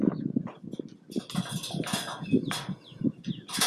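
Giraffe working a paintbrush against paper with its tongue: a run of irregular short licking and brushing sounds.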